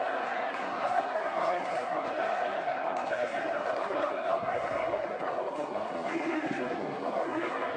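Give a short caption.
Men's voices shouting from ringside during a boxing bout, continuous throughout.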